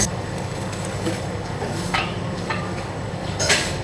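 Hot oil sizzling in a pan, cutting off sharply a moment in. Then a few soft scrapes and light knocks of a silicone turner against a ceramic frying pan as fried anchovies are scraped out.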